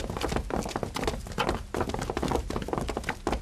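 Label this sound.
footsteps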